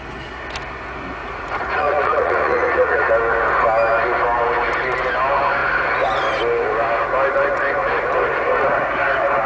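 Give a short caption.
Distant voices coming through the speaker of a Uniden HR2510 10-meter radio over static, warbling and too garbled to make out.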